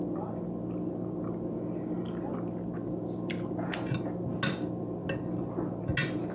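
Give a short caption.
Someone eating a meal by hand at a table: a few short sharp clicks and taps.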